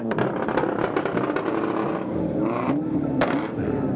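Proton Satria hatchback engine through its exhaust: a held high-rev note cuts off and the exhaust crackles and pops as the revs fall. A few throttle blips follow, with one sharp pop about three and a half seconds in.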